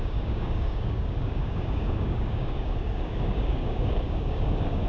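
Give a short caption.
Strong gale-force wind buffeting the microphone with a steady low rumble, over rough surf breaking on a shingle beach.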